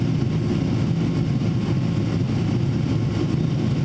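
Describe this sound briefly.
Cabin noise of a Boeing 777-300ER in flight, heard from a window seat: its GE90 engines and the airflow make a steady low rumble with a faint hum above it.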